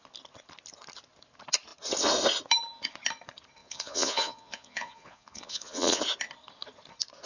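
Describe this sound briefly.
Close-up eating sounds: wet biting and chewing of soft grilled eel, with a few louder bites and slurps.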